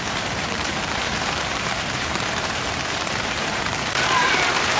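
Steady heavy rain, an even hiss. A faint shouted call comes in about three and a half seconds in.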